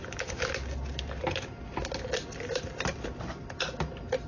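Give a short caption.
Paper bag crinkling and crackling in irregular bursts as it is crumpled and pushed into a small metal tin, with light metallic knocks from the tin being handled.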